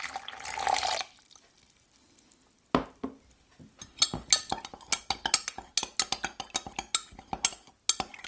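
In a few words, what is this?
cooking sounds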